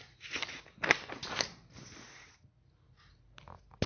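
Paper rustling as textbook pages are handled and turned: several short rustles in the first two and a half seconds, then near quiet with a few faint ticks.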